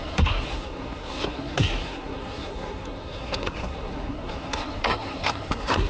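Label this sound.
mattock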